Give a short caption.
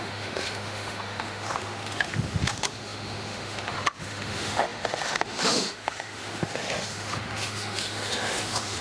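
Rustling, crackling and rubbing of hands working a dried-and-fresh herb mix into a rib roast, over a steady low hum.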